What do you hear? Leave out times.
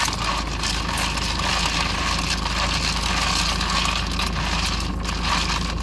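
Steady low hum inside a parked car's cabin, with scattered small clicks and crackles of food and packaging being handled.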